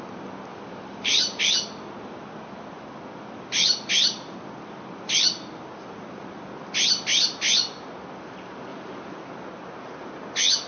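A sparrow giving sharp, downward-sweeping chip calls, singly or in quick runs of two or three, about every two seconds, over a steady low background rush.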